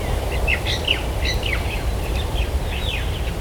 Lieyu Township, Kinmen County - Birds singing
Birds singing, Forest, Wind, Beside the lake
Zoom H2n MS +XY
福建省, Mainland - Taiwan Border, 4 November 2014